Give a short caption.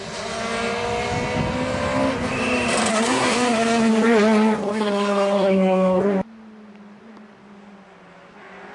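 Peugeot 208 VTI rally car's engine revving hard on a stage, its pitch rising and falling with gear changes and throttle.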